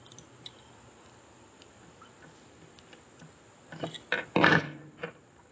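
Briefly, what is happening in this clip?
Small clicks and scrapes of long-nose pliers working a brass banana plug connector as speaker wire is clamped into it.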